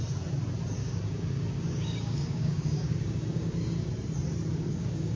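Steady low engine-like hum of a motor running nearby, with faint short high bird chirps every second or so.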